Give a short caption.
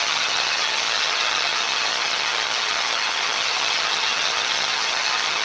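Steady rushing hiss of air and cabin systems in a Boeing 787-9 flight deck during descent.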